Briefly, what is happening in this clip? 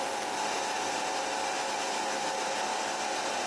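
Denford Orac CNC lathe running a roughing cycle: a steady spindle-motor whine over a hiss.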